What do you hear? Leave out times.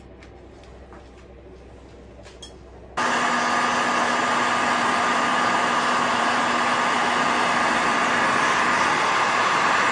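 A few faint clicks of handling.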